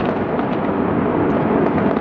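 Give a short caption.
Many fireworks and firecrackers going off at once, blending into a dense, unbroken crackle with sharper bangs standing out here and there.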